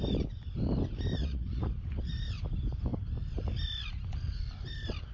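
Birds calling over open water, a quick run of short calls, roughly two or three a second, over a steady low rumble.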